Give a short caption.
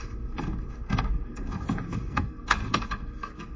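Irregular small plastic clicks and rattles as wiring connectors are worked loose from the back of a removed Becker CR-220 cassette car radio.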